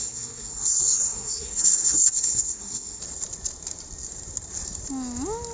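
Kittens mewing: a few short, high-pitched mews about half a second in, then a longer, lower meow that rises in pitch near the end.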